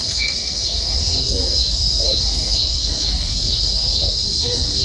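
Insects trilling in a steady, faint chorus, the high buzz pulsing about twice a second.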